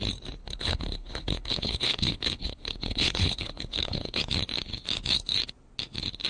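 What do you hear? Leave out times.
Close-miked ASMR trigger sound: a dense run of very rapid small clicks and scrapes with a bright, ringing edge.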